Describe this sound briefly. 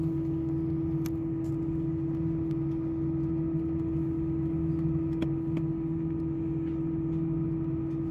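Steady droning hum of a jet airliner on the ground, heard inside the cabin, with one strong even tone over a low rumble.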